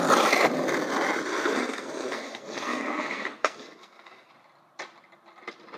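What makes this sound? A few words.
skateboard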